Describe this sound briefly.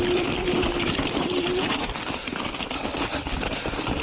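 Mountain bike riding down a rocky singletrack: tyres crunching over loose stones and the bike rattling, with many sharp knocks as it hits rocks.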